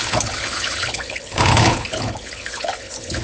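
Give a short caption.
Tap water running into a stainless steel kitchen sink as blanched garlic stems are rinsed in a plastic colander, with a few knocks along the way.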